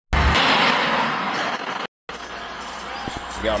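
Livestream audio breaking up while a split-screen call connects: it cuts to dead silence three times, with a short loud rush of noise between the gaps, then a new feed comes in carrying a low steady hum, with a voice starting near the end.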